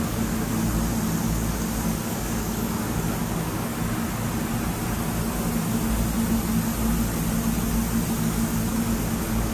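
Steady machine-room hum of a powered-up Haas VF2SS vertical machining center standing idle: cooling fans and drives running, with a low steady drone under a hiss.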